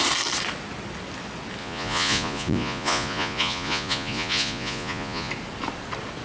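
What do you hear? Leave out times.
Close-up biting and chewing of a toasted Subway Philly cheesesteak sub on wheat bread: the crunchy crust crackles in a run of small clicks.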